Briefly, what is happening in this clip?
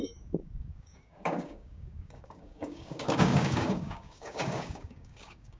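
Irregular metallic clanks, knocks and rattles from a scrap washing machine being dismantled by hand as its parts are worked loose and the steel drum is pulled out.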